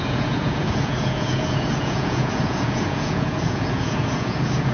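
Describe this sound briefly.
Fingertips brushing across a MacBook Pro trackpad in quick scroll swipes.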